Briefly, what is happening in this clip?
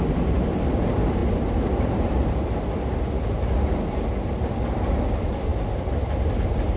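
Rumble of a passenger train's coaches rolling steadily across a viaduct, blended with the steady rush of waterfall water falling close to the microphone.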